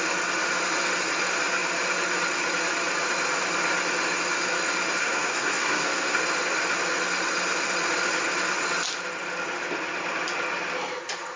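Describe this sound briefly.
Vertical milling machine spindle starting up and running steadily, turning an offset boring head that takes a pass on the welded exhaust spigot of an aluminum panhead cylinder head.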